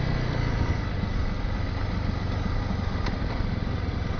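Honda CRF300 Rally adventure motorcycle's single-cylinder engine running steadily while riding a dirt fire trail, under a constant rush of wind and tyre noise. The engine note drops a little in the first second, then holds, and there is a faint tick about three seconds in.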